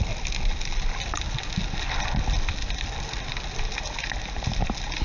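Underwater sound picked up by a camera in its housing on a reef dive: a steady faint hiss with a few scattered sharp clicks and taps.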